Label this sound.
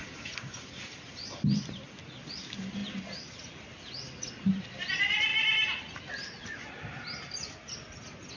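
goat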